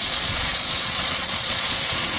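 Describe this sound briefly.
A small hobby power tool runs with a harsh rasping cutting noise.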